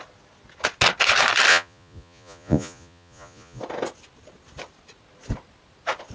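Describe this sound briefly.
Plastic LEGO bricks clicking and rattling as they are handled and set down on the table.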